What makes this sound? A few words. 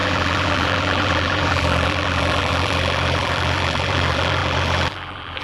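excavator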